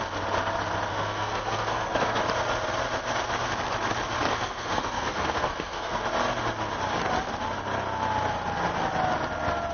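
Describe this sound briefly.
Cabin sound of a 1988 Porsche 911's air-cooled flat-six engine at track speed, over a steady hiss from the wet road.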